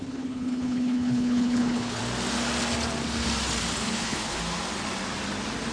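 Level crossing barriers rising, their power unit giving a steady hum that sinks slightly in pitch and stops near the end. A car's tyres hiss on the wet road during the middle of the lift.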